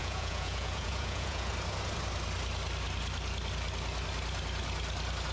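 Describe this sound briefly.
Sawmill's large vertical band saw and its drive running steadily: a loud, constant machine drone with a deep low hum.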